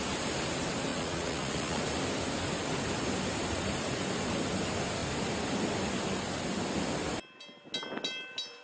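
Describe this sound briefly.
Loud, steady rush of water pouring from a burst ceiling pipe onto a subway train and platform.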